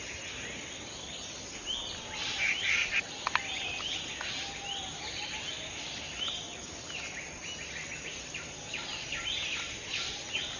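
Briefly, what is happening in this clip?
Insects droning in a steady high tone, with many short bird chirps over it and a few louder bumps from handling.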